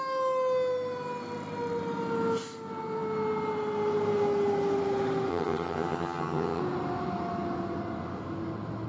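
Fire truck siren winding up sharply to its peak, then winding slowly down in one long falling wail. A short hiss comes about two and a half seconds in.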